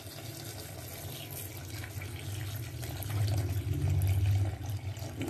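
Coconut milk with ground cashew and coconut paste being poured slowly into a pressure cooker of curry gravy: a steady liquid pour that grows louder a little past the middle.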